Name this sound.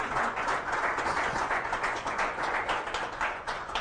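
audience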